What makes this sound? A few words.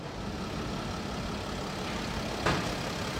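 van engine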